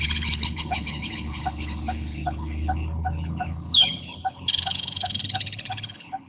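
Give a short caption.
Birds calling.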